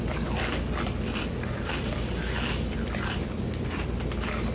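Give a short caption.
A person chewing mouthfuls of honey graham crunch cereal in milk: a steady run of small, crisp crunches and bites, over a constant low hum.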